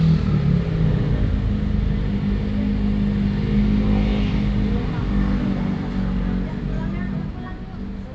泰順公園, Taipei City - in the Park
Traffic Sound, in the park
3 July, ~19:00